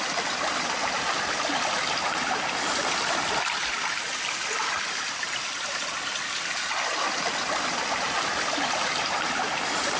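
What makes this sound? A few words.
stream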